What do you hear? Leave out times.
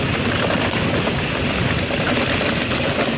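Mountain bike descending a rocky trail: tyres rolling over rock, with frequent short clattering knocks from the bike, under a steady rush of wind.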